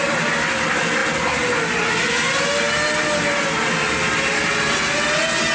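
Small quadcopter drone's electric motors and propellers whirring in flight, the pitch wavering up and down as the throttle changes.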